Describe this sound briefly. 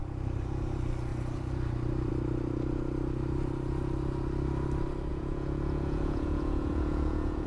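Motorcycle engine and exhaust running steadily on the move, with a DB killer fitted in the silencer.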